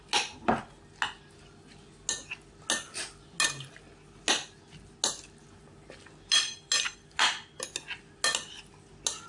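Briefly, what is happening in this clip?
Metal spoon clinking against a glass mixing bowl as chopped vegetable salad is tossed.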